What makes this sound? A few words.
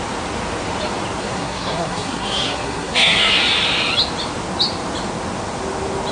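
crow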